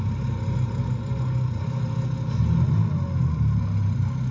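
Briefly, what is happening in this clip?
A car engine idling steadily with a low hum, heard through a hall's loudspeakers.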